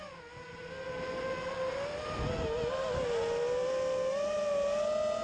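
Eachine Wizard X220 FPV racing quadcopter's brushless motors and propellers whining, recorded from its own onboard camera. The pitch dips under half a second in as the throttle eases off, wobbles with a low rumble about halfway, then climbs slowly as it powers back up. Its buzz is likened to a swarm of bees.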